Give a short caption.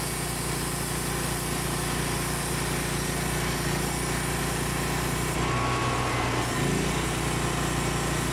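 Steady drone of a running machine with a power cutting tool slicing the rusted steel rocker panel.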